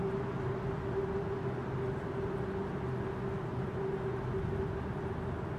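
Road and engine noise inside a vehicle's cabin while it drives through a highway tunnel: a steady rumble with a constant hum.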